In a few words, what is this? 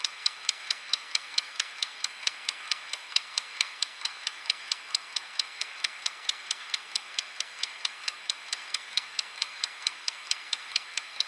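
kitchen timer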